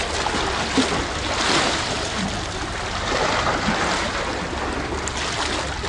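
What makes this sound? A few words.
sea waves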